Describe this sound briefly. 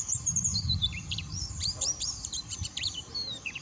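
White-eyes (pleci) twittering in a dense, rapid stream of high chirps that slur downward.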